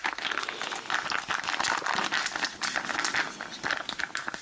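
Olive-drab foil-laminate MRE retort pouch crinkling and crackling as it is squeezed and handled, a steady stream of irregular crackles.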